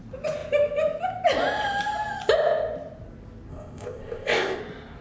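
Women laughing and giggling in bursts, with a quieter stretch around the middle.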